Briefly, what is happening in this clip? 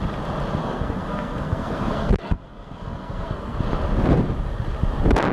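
Storm gusts and heavy rain, with the wind buffeting the microphone in a dense low rumble and a few sharp knocks.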